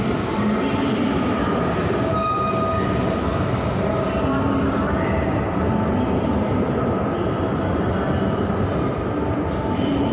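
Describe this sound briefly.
Steady din of a busy underground metro station heard from a descending escalator: a continuous rail-like rumble with crowd voices mixed in.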